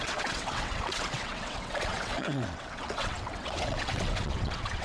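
Wind rumbling on the microphone out on the water, with scattered small knocks and a short falling vocal sound about halfway through.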